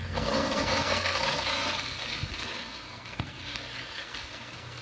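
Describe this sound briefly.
American Standard Washbrook urinal being flushed by its flush valve.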